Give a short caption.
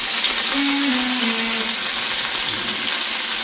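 Hot oil sizzling steadily in a cast iron skillet.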